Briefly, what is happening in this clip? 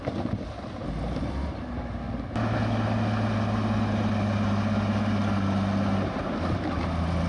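Komatsu crawler bulldozer's diesel engine running under load as it pushes a pile of rocks, a steady low drone.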